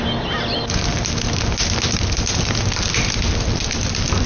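Wood campfire crackling with many sharp pops, starting abruptly about a second in. A few bird calls are heard just before it.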